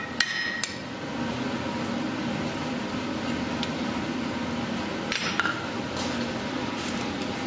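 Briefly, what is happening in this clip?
Blacksmith's hand hammer striking red-hot steel on an anvil in quick series of blows.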